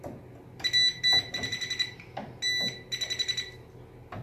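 Handheld non-contact voltage tester beeping in rapid, high-pitched pulses, in two runs of about a second each, with a few light taps between. The beeping signals that it is detecting live voltage in the panel wiring.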